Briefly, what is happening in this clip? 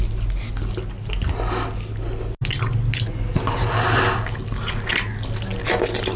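Close-miked chewing and wet mouth smacking of a person eating chicken curry and rice by hand, with sticky squelches as fingers mix rice into the oily curry sauce and occasional sharp louder smacks. A steady low hum runs underneath.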